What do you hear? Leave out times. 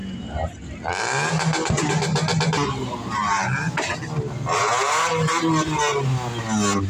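Modified cars' engines revving as they drive slowly past, in about five loud surges whose pitch rises and falls, with crowd voices shouting.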